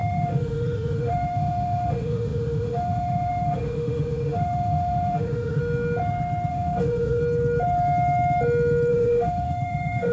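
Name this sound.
crossing alarm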